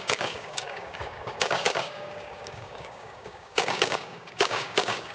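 Handgun shots fired in quick pairs and short strings, about a dozen in all, with a pause of about a second and a half in the middle.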